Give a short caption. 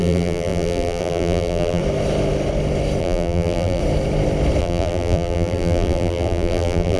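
Jet ski engine running at high speed.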